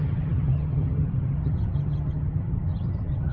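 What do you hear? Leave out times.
Low, gusty rumble of wind on the microphone mixed with the distant jet noise of an Airbus A220-300 rolling out after landing.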